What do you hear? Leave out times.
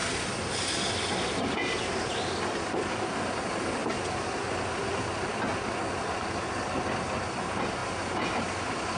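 Narrow-gauge steam locomotive venting steam with a loud, steady hiss.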